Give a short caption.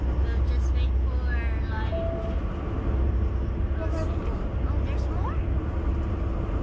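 Steady low drone of a semi-truck's engine and road noise heard inside the cab while driving, with short stretches of talking over it now and then.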